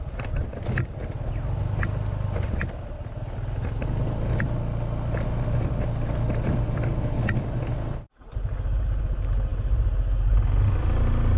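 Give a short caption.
Honda ADV150 scooter's single-cylinder engine running under way on a rough dirt track.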